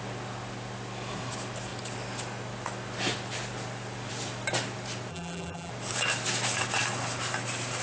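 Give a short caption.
Paintbrush dabbing and scrubbing soapy leak-test solution over the cast-iron Ford Model A engine block, a fast scratchy patter of bristles broken by ringing clinks as the brush's metal ferrule and the jar knock against the iron. It is a crack check: the soap is brushed on to show any bubbles leaking from the block.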